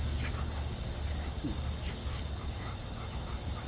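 Crickets chirping steadily in a thin, high-pitched night chorus over a low steady hum.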